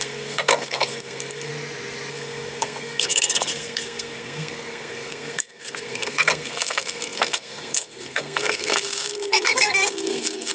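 A metal spoon scraping thick royal icing out of a stainless steel mixing bowl and into a piping bag held in a drinking glass, with scattered clinks and knocks of spoon on bowl and glass. A faint steady hum runs underneath.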